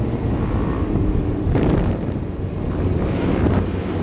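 Sport motorcycle engine running at riding speed, picked up by a helmet-mounted camera with heavy wind noise on the microphone.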